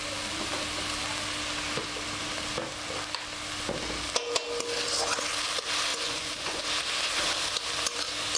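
A metal slotted spatula stirs and scrapes chopped ridge gourd and sugar around a metal kadai, clicking against the pan many times. Under it is a steady frying sizzle.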